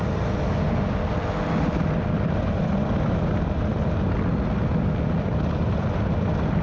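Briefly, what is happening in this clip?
Airwolf powered parachute's engine and propeller running steadily in flight.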